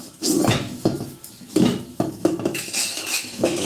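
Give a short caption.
Stainless steel plates and bowls clattering and scraping against each other and the metal sink as they are washed by hand.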